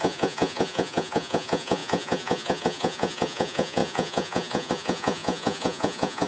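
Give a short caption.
Antique Stover/Duro AC 1/2 HP air-cooled single-cylinder engine running steadily, firing on an even, regular beat.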